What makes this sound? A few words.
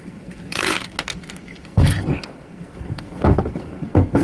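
screws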